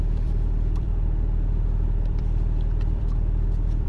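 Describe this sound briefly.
A 2002 Audi A6 (C5) driving: a steady low drone of engine and road noise.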